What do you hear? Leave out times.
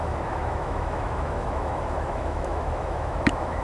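Steady outdoor background hiss from the field recording.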